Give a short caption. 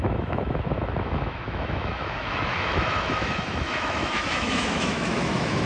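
Virgin Atlantic jet airliner passing over on final approach to land.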